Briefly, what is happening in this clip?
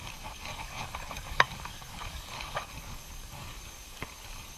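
A few scattered sharp clicks and knocks from handling a light spinning rod and reel, over a steady low rumble of wind and water on the microphone.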